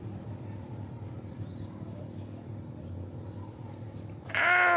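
A cat gives one loud, drawn-out meow about four and a half seconds in, its pitch dropping at the end. Faint bird chirps come before it.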